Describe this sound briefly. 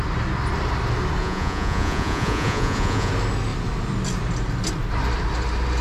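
A vehicle engine and road noise while driving, steady, with a few short knocks and rattles.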